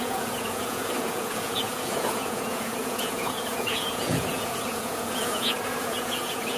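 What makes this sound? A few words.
ambience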